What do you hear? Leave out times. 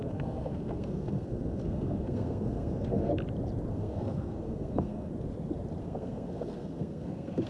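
Sea water lapping and splashing around a small wooden rowing boat as a wet net is hauled aboard, with many small splashes and knocks scattered through a steady low wash of water and wind.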